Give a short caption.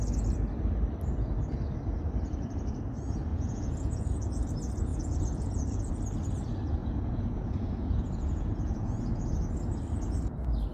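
Small songbirds chirping and twittering in quick bursts, coming and going in three spells, over a steady low background rumble.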